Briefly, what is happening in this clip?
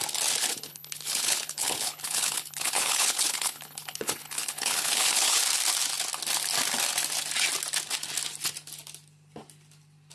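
Thin plastic bags around a model kit's plastic runners crinkling as they are handled and unwrapped.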